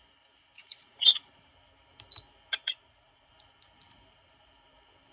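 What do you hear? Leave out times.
Keypad buttons on a MEASALL KC908 handheld spectrum analyzer clicking under a finger, several sharp presses with a couple of short high blips between them.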